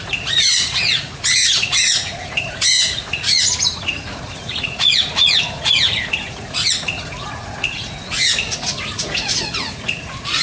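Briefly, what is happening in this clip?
Birds calling: short, sharp squawks and chirps repeated in quick clusters throughout.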